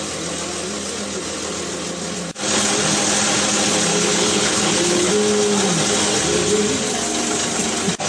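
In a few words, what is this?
boat engine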